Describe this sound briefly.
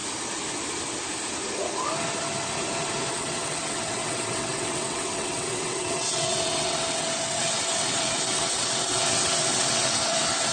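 Industrial thickness planer starting up.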